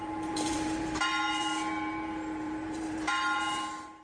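Church bell tolling: slow single strokes, one about a second in and another near the end, each ringing on with a steady hum beneath.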